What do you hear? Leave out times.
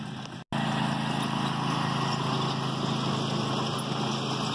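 Riding lawn mower engine running steadily as it tows a train of ride-on toy cars and a lawn sweeper, over a steady hiss.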